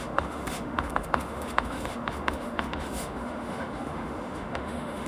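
Plastic tip of an Apple Pencil-style stylus writing on a tablet's glass screen: a faint, irregular run of small taps and clicks as letters are formed, over a low steady hiss.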